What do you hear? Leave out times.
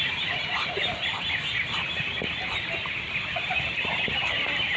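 A flock of pigeons feeding on grain scattered on a concrete floor: a busy, continuous patter of pecking and small bird sounds, with a few sharp taps and wing flaps.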